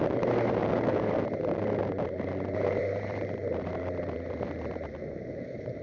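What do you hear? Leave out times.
Wreck-race car's engine, heard from on board, revving hard through the laps with its pitch rising and falling.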